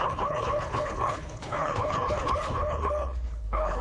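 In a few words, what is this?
dog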